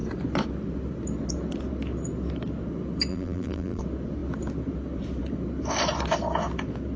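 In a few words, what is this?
background noise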